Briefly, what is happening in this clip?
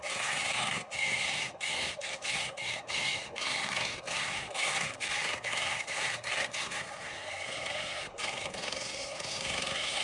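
A turning tool cutting into a wooden blank spinning on a wood lathe and throwing off shavings: a rough scraping hiss, broken by many short dips as the cut eases and bites again.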